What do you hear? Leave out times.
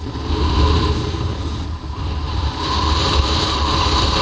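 Royal Enfield Himalayan's single-cylinder engine running at road speed, with wind rushing over the microphone.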